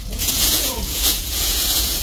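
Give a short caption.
A cat eating food off the pavement close up, with wet chewing and smacking noises that come in spells.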